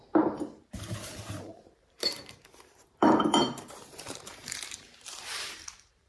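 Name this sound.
ceramic dishes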